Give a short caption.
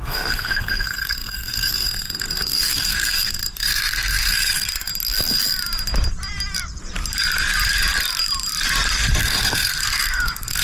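A spinning reel being wound in against a hooked carp, with fast metallic clicking from the reel and its drag and a steady thin ringing tone. Wind rumbles on the microphone underneath.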